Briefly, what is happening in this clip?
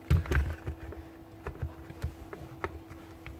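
Scattered clicks and knocks of plastic casing parts being handled and pressed together.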